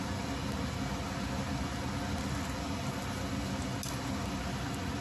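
Steady low rumbling noise of a pan of tteokbokki cooking on an induction cooktop, with a few light clicks of a wooden spatula against the pan as it is stirred, the clearest about four seconds in.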